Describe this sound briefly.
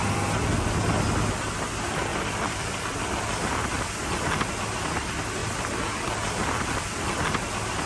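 Yanmar 6CX-ET six-cylinder marine diesel running steadily under way, a loud drone, with the water of the wake rushing along the hull.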